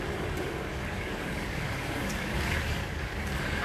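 Street ambience dominated by a steady low rumble of road traffic.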